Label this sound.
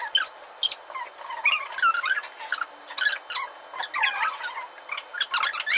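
voice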